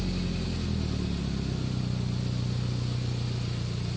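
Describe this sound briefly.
A sharp knock.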